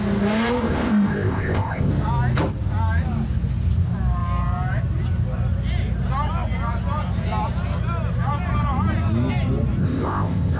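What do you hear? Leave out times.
A car engine revved up and held on a two-step launch limiter.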